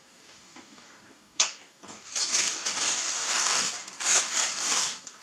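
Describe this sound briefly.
A paper sandwich wrapper being crumpled and folded by hand.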